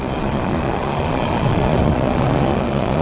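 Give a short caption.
London Underground S Stock train approaching and passing close below.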